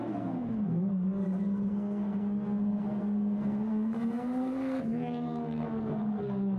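Toyota Mark II's straight-six engine pulling away: a quick blip of revs, then a steady climb in one gear, a drop in pitch at a gear change about four and a half seconds in, and a steady pull again.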